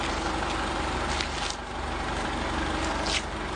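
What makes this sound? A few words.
engine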